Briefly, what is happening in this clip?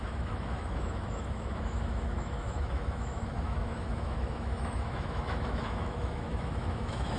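Diesel semi-truck pulling a car-hauler trailer.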